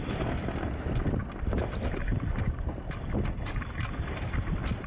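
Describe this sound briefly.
Wind buffeting the microphone on a sailboat under way, a gusting rumble with water splashing and rushing along the hull in irregular bursts.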